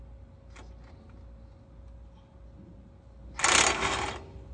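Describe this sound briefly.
Metal parts of a truck's front axle and steering knuckle clanking and scraping in a few short, loud bursts while being worked by hand.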